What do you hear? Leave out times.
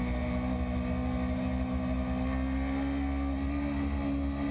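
BMW S1000RR's inline-four engine running steadily at mid revs.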